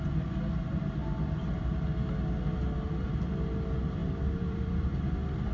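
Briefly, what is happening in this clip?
Cabin noise of a Boeing 777-300 taxiing after landing: a steady low rumble of the airliner's engines and motion, with faint steady hums above it.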